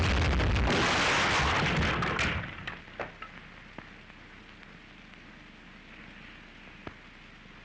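An artillery shell exploding close by on an early sound-film soundtrack. One loud, noisy blast lasts about three seconds, then dies away through a few scattered clicks into faint hiss.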